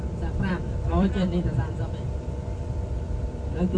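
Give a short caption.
Cabin of a moving King Long coach bus: a steady low engine and road rumble with a faint steady hum, and a person talking in short stretches over it.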